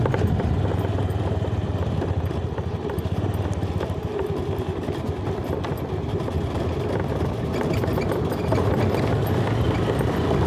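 Motorcycle engine running steadily at low speed along a rough concrete road, a constant low hum under road noise, growing slightly louder near the end.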